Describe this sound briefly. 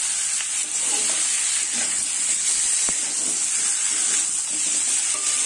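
Cubed potatoes sizzling in hot oil and spice paste in a kadai, a steady high hiss, with a metal spatula scraping and stirring them now and then.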